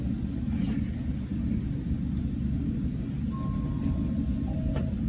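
Steady low rumble with no speech. A faint thin tone sounds about three seconds in, and a single sharp click follows shortly after.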